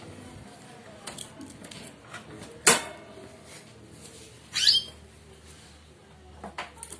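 A few light clicks and knocks, the loudest a sharp click about two and a half seconds in, and one short chirp from a caged bird just past four and a half seconds in that rises in pitch and ends on a brief whistled note.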